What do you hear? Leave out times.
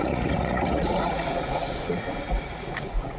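Scuba regulator breathing underwater.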